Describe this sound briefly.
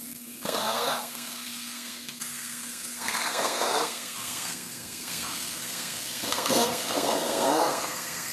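Pneumatic impact wrench loosening valve-cover bolts: a steady hiss of escaping air with about four louder hammering bursts.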